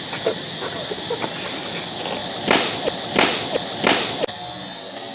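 Three sharp smacks about two-thirds of a second apart, each followed by a smaller knock, as monkeys' hands strike and grab taut inflated balloons. Steady cricket chirring runs underneath and fades soon after the smacks.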